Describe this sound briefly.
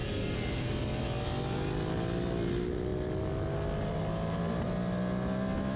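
Ducati Monster 659's L-twin engine heard onboard at speed, its pitch climbing under acceleration and dropping sharply at each upshift.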